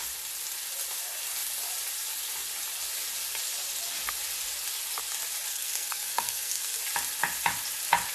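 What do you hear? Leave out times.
Marinated beef steaks sizzling steadily as they fry in olive oil in a frying pan, with a few short knocks and scrapes as a wooden spatula presses and turns them against the pan.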